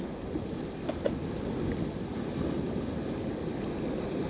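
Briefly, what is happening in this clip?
Small sea waves washing in over rock ledges and swirling between boulders, a steady rushing wash that swells louder a couple of times.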